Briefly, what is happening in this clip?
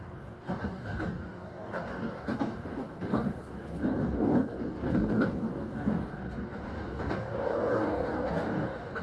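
Kintetsu electric train pulling away and picking up speed.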